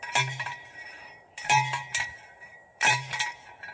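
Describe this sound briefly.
Hand post driver pounding a steel tree stake into the ground.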